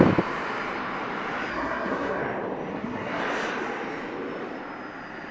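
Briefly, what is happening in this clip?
Model jet's turbine engine running.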